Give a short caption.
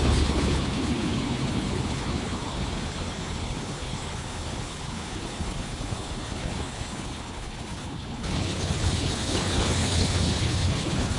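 Street traffic noise by a wet road, with cars and a Toei Arakawa Line tram going by, and heavy wind noise on the microphone.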